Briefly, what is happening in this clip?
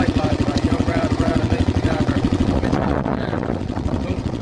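Dirt bike engine idling steadily, with voices talking over it.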